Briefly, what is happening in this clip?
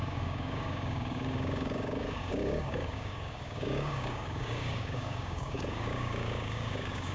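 Single-cylinder engine of a KTM 690 Enduro motorcycle running on the move, its note rising and easing with the throttle.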